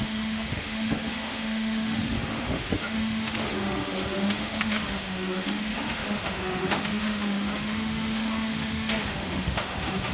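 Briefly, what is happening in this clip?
Concrete vibrator running in a freshly poured footing, its drone stepping down in pitch as the head is pushed into the concrete and back up as it is lifted, over and over. Short scrapes and knocks of hand tools working the concrete come through now and then.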